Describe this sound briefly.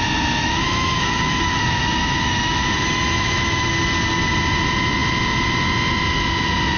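FPV quadcopter's brushless motors and propellers whining at a steady throttle, over rushing air noise.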